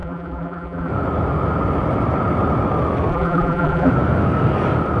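Honda Vario 150 scooter's single-cylinder engine running as it rides over rough asphalt, a steady high whine sitting over the engine and road rumble. The sound grows louder about a second in.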